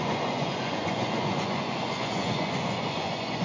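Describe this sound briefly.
Freight train of container wagons passing at speed, a steady loud rush of wheels on rails.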